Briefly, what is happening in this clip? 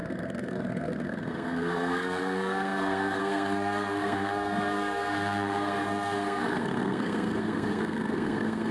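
Engines of large radio-controlled model warbirds, a twin-engined Heinkel He 111 and Ju 87 Stukas, running on the ground.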